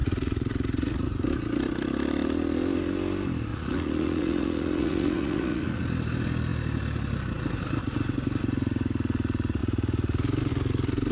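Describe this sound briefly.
KTM 350 SX-F motocross bike's single-cylinder four-stroke engine under way on a dirt track. Its pitch drops off and climbs back up several times as the throttle is rolled off and opened again through the corners and on the straight.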